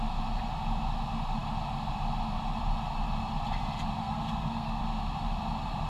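Steady in-flight airliner flight-deck noise: rushing airflow over the windscreen with a low rumble underneath, heard from inside the cockpit.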